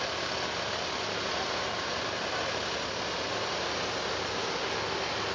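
Engine of a Plasser & Theurer 08-32 Unimat 4S track tamping machine running steadily, a continuous even noise with no knocks or changes.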